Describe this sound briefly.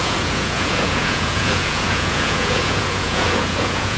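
Hot-water pressure-washer spray hissing steadily against a semi-truck tractor, with a steady low engine hum underneath.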